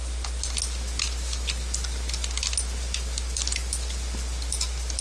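Computer keyboard and mouse clicking at irregular spacing, several clicks a second, over a steady low hum.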